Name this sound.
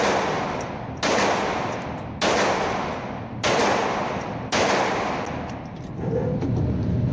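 pistol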